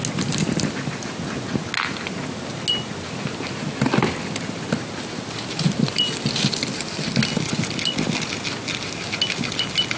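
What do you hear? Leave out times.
Guinea pigs chewing and tugging at fresh salad greens: faint, irregular crunching and nibbling with many small clicks and ticks, a few sharper ones now and then.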